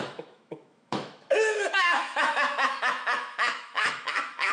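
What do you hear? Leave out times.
A man laughing hysterically in quick repeated bursts. After a short break with a few sharp clicks.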